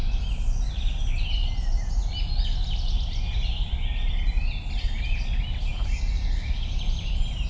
Königsheide, Berlin - forest ambience at the pond
7:00 drone, trains, frog, crows, more birds